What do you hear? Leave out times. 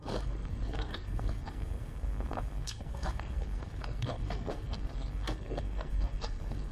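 Close-miked chewing of meatballs in chili broth: wet mouth sounds with many small clicks.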